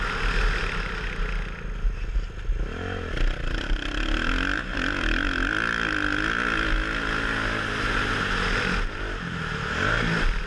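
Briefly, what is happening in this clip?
Motocross bike engine revving hard as it is ridden around a race track, rising and falling in pitch through throttle changes and gear shifts, heard from a helmet-mounted camera.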